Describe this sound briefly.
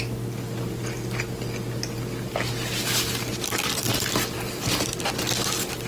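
A bagel sandwich handled on its foil wrapper close to the microphone: scattered soft clicks.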